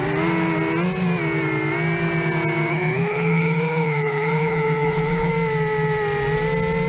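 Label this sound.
model aircraft motor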